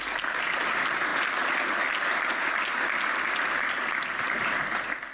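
Audience applauding, a dense patter of many hands clapping that cuts off suddenly near the end.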